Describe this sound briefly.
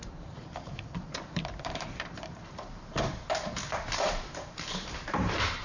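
Irregular taps and clicks, with a few louder knocks, as of hard objects being handled.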